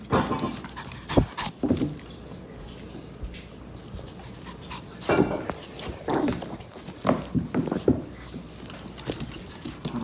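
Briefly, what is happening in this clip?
A chihuahua and a capuchin monkey rough-playing: scattered short dog vocalizations amid scuffles and bumps on a wooden floor.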